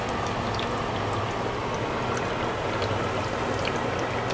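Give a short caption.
Water fizzing in a home-made HHO electrolysis cell: a steady hiss of gas bubbles with many tiny scattered pops.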